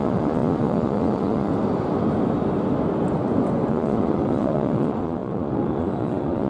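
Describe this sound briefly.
E5-series Shinkansen train pulling out of a station platform and running away down the track.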